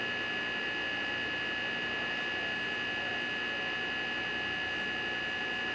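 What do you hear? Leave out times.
Steady electrical hum with several high, unchanging whining tones over a faint hiss.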